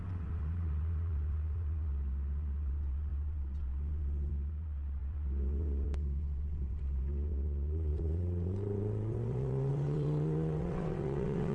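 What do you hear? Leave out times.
A Subaru BRZ / Toyota 86 flat-four boxer engine, running an Open Flash Tablet tune, heard from inside the cabin. The engine note climbs steadily under acceleration, drops back, holds a steady drone.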